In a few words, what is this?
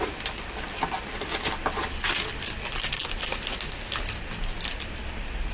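wrapper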